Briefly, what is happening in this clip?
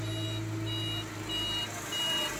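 Diesel engine of a JCB backhoe loader running under load, swelling in level a few times as it works.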